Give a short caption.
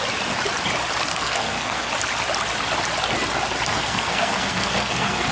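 Steady rush of fast-flowing floodwater.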